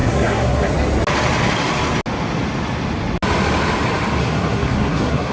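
METRO Blue Line light rail train running through a station: a steady low rumble with a faint thin whine in places. The sound is made of short clips joined by abrupt cuts, about a third of the way in and again a second later.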